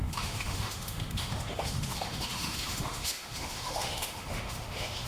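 Canned soup poured from the can onto a person's face, splashing and splattering wetly, with many small wet clicks and crackles.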